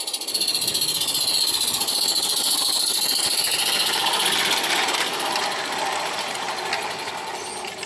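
Small live-steam garden-railway locomotive, a Lady Anne, chuffing rapidly as it passes close by, with its carriages rattling along the rails behind it. The sound builds to its loudest about three seconds in and then fades.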